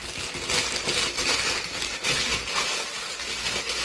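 Plastic packaging crinkling and rustling as it is handled, a steady stream of small crackles.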